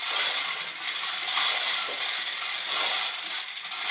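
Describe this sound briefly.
Manual chain hoist being hauled by its hand chain: steel chain rattling through the hoist and its ratchet pawl clicking continuously under the load of a heavy blast door.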